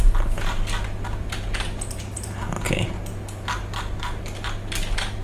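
Irregular clicking of computer keyboard keys and mouse buttons while working in modelling software, over a steady low hum.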